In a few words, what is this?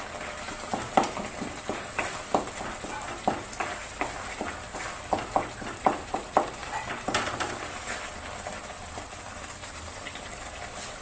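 cooking pan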